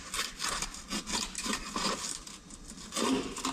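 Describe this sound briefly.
Hands working at a plastic fluid reservoir and its cap under a truck's hood: irregular clicks, scrapes and rubs.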